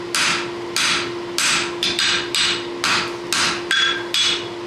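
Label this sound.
hammer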